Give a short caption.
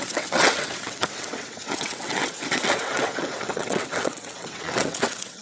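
Irregular rustling and crinkling of a bag and mesh net being handled among leaves close to the microphone.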